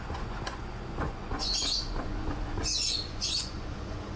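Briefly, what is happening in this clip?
Irregular bursts of high bird chirping over a chef's knife chopping salt cod on a wooden cutting board, the knife giving scattered light knocks.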